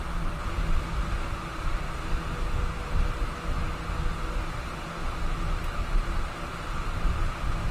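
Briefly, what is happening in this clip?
Steady background noise with no speech: a low, unevenly fluctuating rumble with a hiss above it and a faint steady hum.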